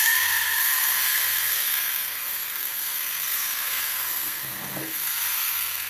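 Wheat-flour tortilla batter poured into a hot, lightly oiled non-stick frying pan, setting off a loud sizzle that starts suddenly about a third of half a second in and slowly dies down.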